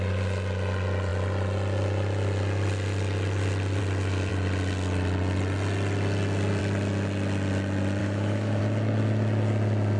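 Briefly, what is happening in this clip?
Case IH 1455 XL tractor's six-cylinder diesel running steady and loud through a straight stainless-steel exhaust, pulling hard with a subsoiler buried about 60 cm deep.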